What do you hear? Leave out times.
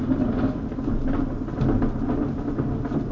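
Pot of broad beans and bacon simmering on a portable gas stove: a steady low bubbling run through with many small, irregular pops.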